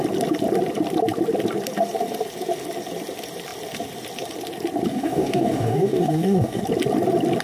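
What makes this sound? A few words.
scuba bubbles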